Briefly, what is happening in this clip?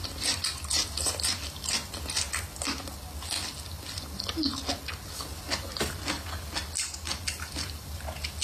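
Close-up mouth sounds of a person biting and chewing blistered green peppers and stir-fried radish and pork slices.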